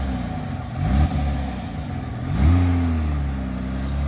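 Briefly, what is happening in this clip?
Ferrari sports car engines idling and being revved.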